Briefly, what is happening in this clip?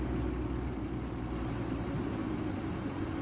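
Outboard motor on a fiberglass bass boat idling steadily while the boat backs off its trailer into the water.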